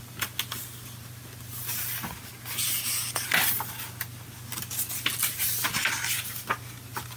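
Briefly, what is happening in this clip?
Paper pages of a hardcover picture book being handled and turned: soft rustles and small clicks.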